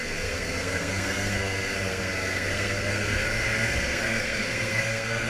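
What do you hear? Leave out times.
Rotax Junior Max 125cc two-stroke kart engine racing, its revs repeatedly climbing and dropping as the kart accelerates out of corners and brakes into them.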